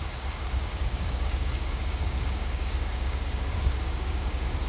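Steady hiss of freezing rain falling on ice-coated trees and ground, over a constant low rumble.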